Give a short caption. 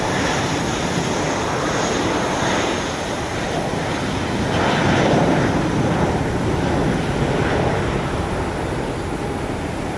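Airbus A320's twin IAE V2500 turbofans at takeoff thrust during the takeoff roll and climb-out.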